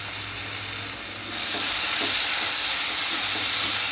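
Chicken curry sizzling in a nonstick kadai as the last of its water cooks off. A wooden spatula stirs it, and the sizzle grows louder about one and a half seconds in, with faint scrapes against the pan.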